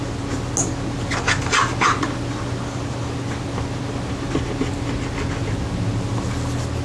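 Pointed wooden stick scraping softened adhesive off a camera's metal base plate. A few short scratchy strokes come about half a second in, the loudest pair around one and a half seconds in, and a couple more weak ones near the end, over a faint steady hum.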